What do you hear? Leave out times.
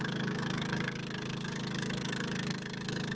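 Small boat's engine running steadily as the narrow wooden boat travels at speed.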